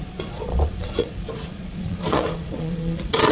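A large cleaver-style knife knocking on a plastic cutting board as it chops garlic: a few sharp chops, the loudest near the end.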